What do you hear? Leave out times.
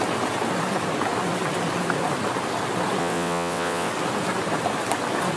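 Steady rain falling: an even hiss with fine scattered drop patter that holds unchanged throughout.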